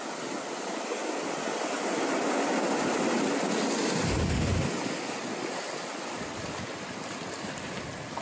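Ocean surf washing in over rocks and cobbles, building to a rush about halfway through and then easing off as the water drains back. A low rumble of wind on the microphone comes with the peak.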